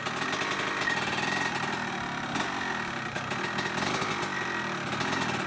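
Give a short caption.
Dirt bike engines running and revving.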